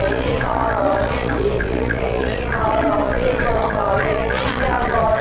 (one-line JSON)
{"title": "北投區桃源里, Taipei City - Temple festivals", "date": "2014-02-21 20:50:00", "description": "Temple festivals, Beside the road, Traffic Sound, Fireworks and firecrackers, Chanting, Across the road there is Taiwan Traditional opera\nPlease turn up the volume\nBinaural recordings, Zoom H4n+ Soundman OKM II", "latitude": "25.14", "longitude": "121.49", "timezone": "Asia/Taipei"}